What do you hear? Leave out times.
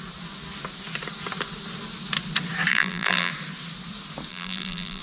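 A fly buzzing steadily near the microphone, with a few faint clicks.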